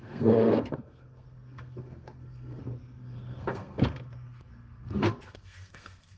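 Riding-mower deck being dragged across a wooden board under the mower: a loud scrape about half a second in, then a few knocks as it shifts, and another shorter scrape a little after halfway.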